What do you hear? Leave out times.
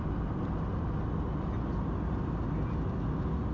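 Steady cabin noise of an Airbus A320neo in flight: an even roar of engines and airflow, heaviest in the low rumble.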